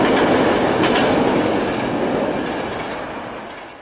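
A tram running past on its rails: a loud, steady rolling rush of steel wheels on track, with a faint click about a second in, dying away toward the end.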